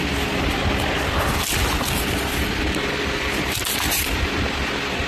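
Hard plastic toy being handled: a sharp knock just after the start, then a few light clicks and rustles over a low rumble of handling noise.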